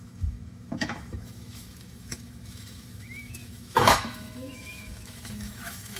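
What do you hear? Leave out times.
Hot carbon steel pan being wiped out with a paper towel: a few short scrapes.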